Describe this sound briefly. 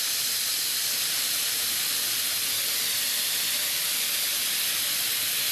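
Black Cat Firestix stick fountains burning, a loud, steady hiss of spraying sparks.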